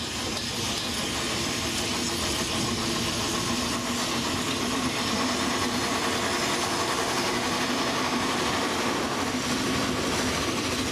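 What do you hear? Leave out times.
Steam locomotive blowing off hissing steam.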